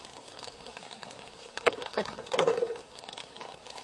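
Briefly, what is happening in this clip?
Scattered small clicks, taps and rustles of things being handled in a cramped car interior.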